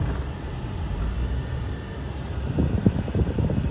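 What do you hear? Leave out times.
Steady low road and engine rumble inside a moving car's cabin, with the hum of the ventilation fan.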